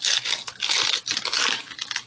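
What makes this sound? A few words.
card pack wrapper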